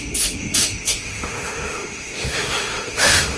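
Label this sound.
straight razor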